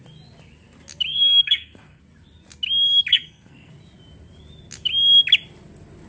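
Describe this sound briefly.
A caged prenjak (tailorbird) calling over and over.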